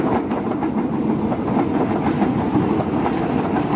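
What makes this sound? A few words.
electric train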